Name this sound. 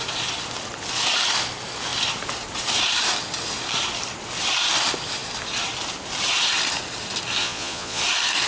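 scythe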